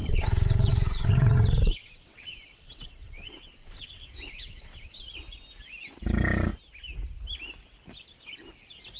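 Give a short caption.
African (Cape) buffalo giving deep bass calls.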